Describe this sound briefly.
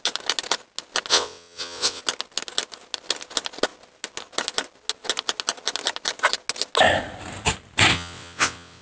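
A knife whittling a wooden blank: a quick, irregular run of short scraping cuts as shavings come off the wood.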